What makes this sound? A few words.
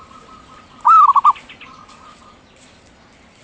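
zebra dove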